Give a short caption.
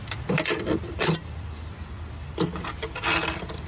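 Hand-tool work on metal.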